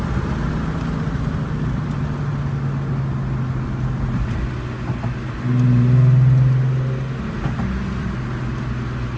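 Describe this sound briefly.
Volkswagen Golf R32 Mk5's 3.2-litre VR6 engine, heard from inside the cabin. It is held at steady revs.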